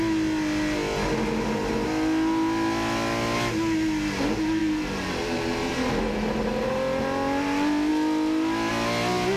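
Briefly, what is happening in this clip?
BMW M1 Procar's straight-six racing engine under hard acceleration, heard from inside the cockpit.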